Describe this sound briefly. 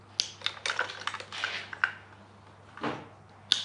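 Wiring harness being handled and tucked in around an engine: irregular sharp plastic clicks and short rustles of wires and connectors being pushed into place, about half a dozen distinct clicks.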